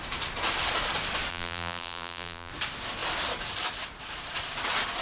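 Polystyrene foam packaging scraping and crackling with rustling, as a statue base is pulled out of its foam box. The sound is a dense run of short scratchy crackles with no steady tone.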